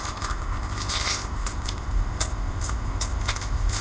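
Foil trading-card booster pack wrapper crinkling and tearing as it is pulled open and the cards are slid out, a run of sharp, irregular crackles.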